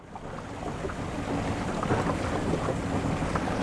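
Outboard motor of a small open boat running at low speed, with water and wind noise on the microphone, fading in from silence over the first second or two.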